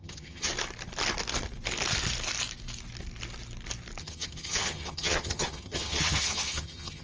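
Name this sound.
card pack wrapper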